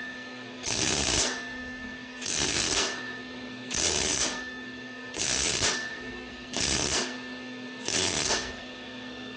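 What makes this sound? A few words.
welder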